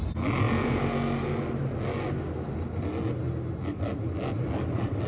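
Monster truck's supercharged V8 engine revving on the dirt course, heard from the stands. From about three seconds in its note breaks into a quick run of short blips, about three a second.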